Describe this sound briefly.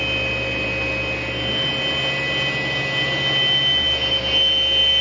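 SawStop table saw running, its blade cutting through a melamine-faced board as part of a scoring cut made to prevent tear-out.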